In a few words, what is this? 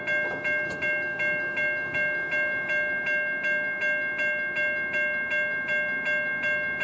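crossing bell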